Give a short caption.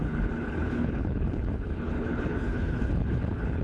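Formula Renault 2.0 racing car's two-litre four-cylinder engine heard onboard at speed.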